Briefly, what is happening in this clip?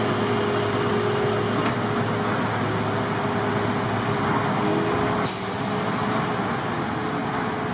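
Snowblower-equipped wheel loader running steadily, its diesel engine and blower giving a continuous drone with a steady whine.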